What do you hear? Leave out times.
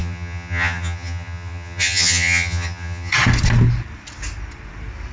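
An HS-D1 automatic wire stripper snaps and clicks as its spring-loaded jaws close and strip a wire.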